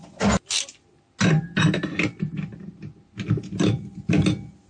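A socket and ratchet are fitted onto a moped engine's clutch nut: two sharp metal clicks, then a run of irregular clicking and clattering of metal on metal, several clicks a second.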